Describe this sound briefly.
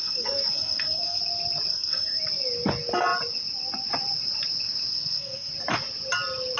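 Steady high-pitched trilling of crickets and other night insects. A few sharp knocks or snaps break through it.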